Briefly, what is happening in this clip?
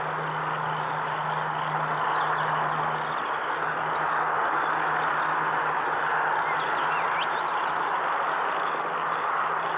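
Steady chorus of insects buzzing and chirping across a grassy pasture.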